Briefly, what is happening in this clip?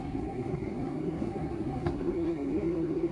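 Boeing 767-300ER cabin noise while taxiing: a steady rumble with a constant hum from the engines at low thrust and the cabin air, heard from inside the cabin.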